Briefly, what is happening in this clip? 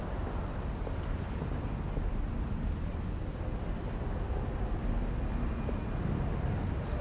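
Steady city street traffic rumble: the continuous sound of car traffic on the street, with no single event standing out.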